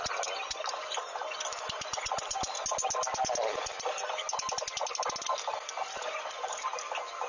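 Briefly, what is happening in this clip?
A hand hammer striking a steel chisel held against an iron shovel blade on a small anvil, giving a series of sharp metallic taps.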